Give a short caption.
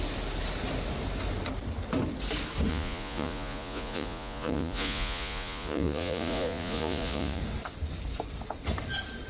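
Egg mixture and bread frying on a hot flat-top griddle: a steady sizzle, broken by frequent short clacks and scrapes of a metal spatula and utensils on the plate.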